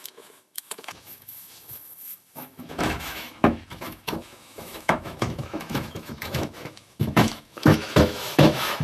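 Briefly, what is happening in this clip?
A large foam tile backer board being handled and set against the wall framing.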